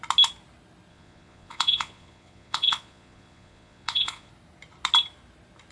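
SkyRC iMAX B6 mini balance charger's buttons pressed five times about a second apart, each press a faint click followed by a short high beep, as its menu is stepped through.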